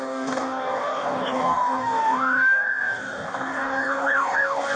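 Police car siren: a held tone that jumps higher about two and a half seconds in and slides down, then four quick rising-and-falling yelps about a second later, over steady traffic noise.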